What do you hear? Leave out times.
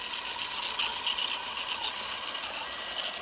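G-scale garden-railway track-cleaning locomotive running along the rails: the whine of its electric motor rises and falls in pitch over a scrubbing hiss from its cleaning brush.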